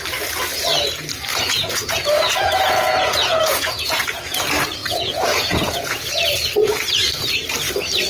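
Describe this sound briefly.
Chickens calling: a steady run of short, high, falling peeps with some lower clucks. A few soft thuds of wet mud being packed and smoothed by hand into an adobe mould.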